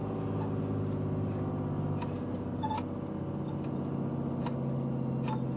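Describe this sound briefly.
Scania R450 truck's diesel engine and road noise heard inside the cab, with scattered light ticks.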